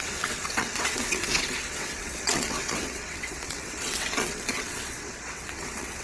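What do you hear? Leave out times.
Pork sizzling over a charcoal grill: a faint steady hiss with scattered sharp pops and clicks, from fat spitting and metal tongs touching the wire grate.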